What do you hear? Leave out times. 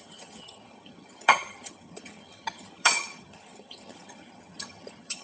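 Cutlery clinking against ceramic plates and bowls: about eight scattered sharp clinks.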